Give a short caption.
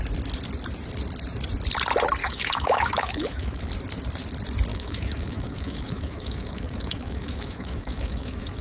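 Water trickling steadily from the open end of a metal pipe and splashing onto rocks. A few brief, sharper sounds stand out now and then.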